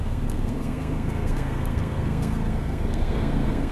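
A steady low background rumble, with a few faint, sharp clicks scattered through it.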